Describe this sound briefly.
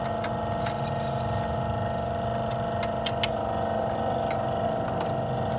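Occasional sharp metal clinks of a socket extension and ratchet working on intake manifold bolts, over a steady mechanical hum with several fixed tones.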